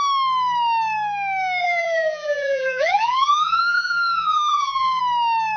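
Police car siren wailing: its pitch falls slowly for about three and a half seconds, rises quickly, then falls slowly again, over a faint steady low hum.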